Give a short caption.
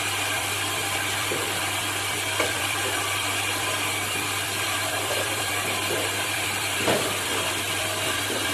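Automatic double-side self-adhesive bottle labeling machine running.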